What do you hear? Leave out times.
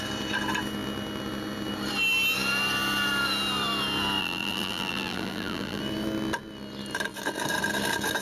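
Radio-controlled Hitachi 870 model excavator's hydraulic pump running with a steady whine.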